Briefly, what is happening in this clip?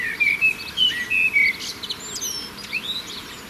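Small birds chirping and twittering outdoors, many short calls with quick rising and falling notes.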